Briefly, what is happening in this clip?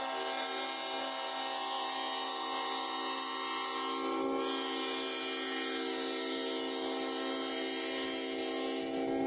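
Mississippi Export diesel locomotive's air horn blowing a steady chord in long blasts.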